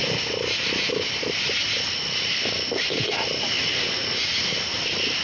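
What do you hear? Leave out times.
Domestic cat purring, slowed to about a quarter of normal speed so that it becomes a low, slow, pulsing rumble.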